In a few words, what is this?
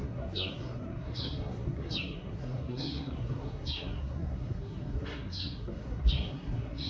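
bird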